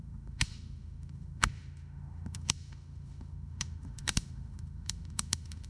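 Split-log wood campfire crackling, with sharp irregular pops about every half-second to second, the loudest about one and a half seconds in, over a steady low rumble.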